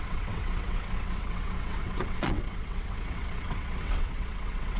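A 12-valve Cummins 5.9 L inline-six turbo diesel running steadily, heard from inside the truck's cab. A brief sharp sound cuts in about halfway through.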